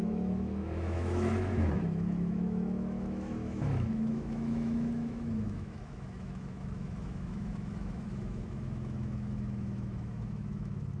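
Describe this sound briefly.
Straight-piped exhaust of a 2021 Dodge Durango R/T's 5.7-litre HEMI V8, heard from inside the cabin. It drones steadily at cruise.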